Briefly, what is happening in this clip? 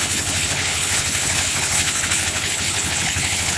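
Sawmill band saw running steadily with a loud low drone, its blade cutting along a teak log.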